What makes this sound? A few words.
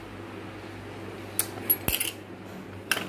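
pressure cooker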